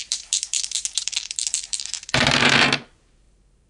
Rolling Single and Dual 20-Sided Dice
Rolling a single twenty-sided plastic die on a wooden desk, followed by two dice being shaken and rolled together on the same desk. Recorded with a Zoom h6.
20-sided, Dice, Polyhedral, d20, die, roll, rolling